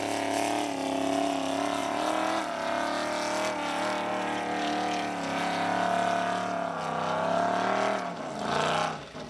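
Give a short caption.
Formula Offroad buggy's high-horsepower engine at full throttle on a hill climb.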